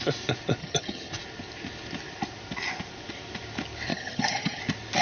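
Running footsteps on a dirt forest path, about five quick steps a second at first, then fainter. Near the end, a loud, short breathy vocal outburst, like a cough.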